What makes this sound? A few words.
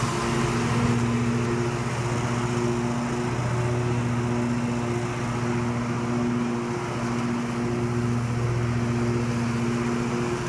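ride-on mower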